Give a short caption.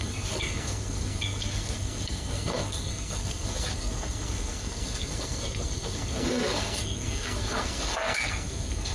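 Outdoor wetland ambience.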